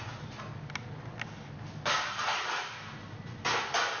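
Restaurant kitchen noise: a steady low hum, two light clinks in the first second and a half, then two loud bursts of hissing, each about a second long.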